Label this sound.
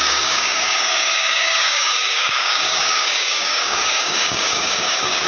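power tool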